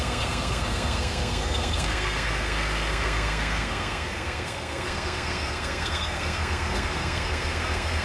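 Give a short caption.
MSRTC BS6 diesel bus running with a steady low engine rumble.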